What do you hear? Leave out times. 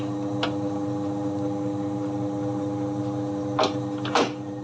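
Polytron top-loading washing machine running on its new universal control module: a steady motor hum with the tub turning, showing the machine now starts and spins.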